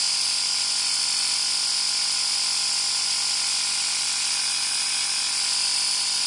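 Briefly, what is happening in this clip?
Workzone Titanium 20V cordless air compressor running steadily while inflating a car tyre through the valve stem, a continuous motor-and-pump drone with a high whine.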